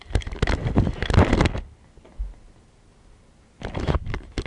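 Gaming headset being pulled off and handled close to the microphone: a couple of seconds of loud rubbing, rustling and clicking knocks. The room goes quiet, then a second short burst of knocks and rustling comes about three and a half seconds in.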